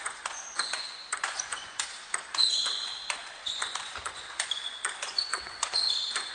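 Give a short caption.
Table tennis ball clicking off bats and table in a rally, each hit a short sharp pock echoing in a large hall.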